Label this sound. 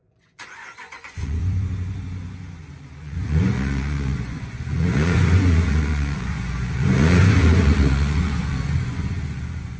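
truck engine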